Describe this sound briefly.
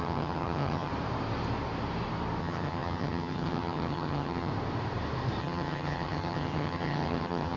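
Steady drone of city traffic.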